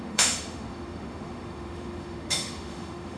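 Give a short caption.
A spoon clinking against a bowl as marshmallows are scooped, with about five separate clinks.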